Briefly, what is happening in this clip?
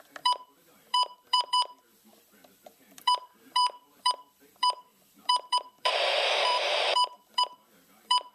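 A glitching Midland WR-100 weather alert radio beeps over and over: many short, high beeps in irregular clusters, each with a click.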